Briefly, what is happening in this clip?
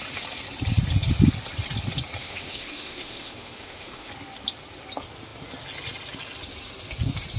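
Chicken pieces deep-frying in hot oil, sizzling and crackling steadily, with a low hum under the first part.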